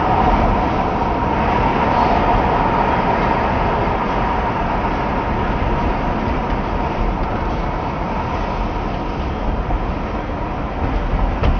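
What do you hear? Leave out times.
A car driving at highway speed, heard from inside the cabin.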